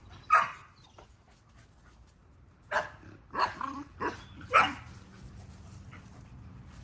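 A dog barking: two barks close together, then four more in quick succession a few seconds later.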